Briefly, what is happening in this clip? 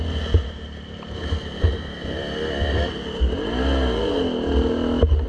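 Dirt bike engines revving, their pitch rising and falling several times as the bikes ride a rough trail, over a constant low rumble with occasional clattering knocks.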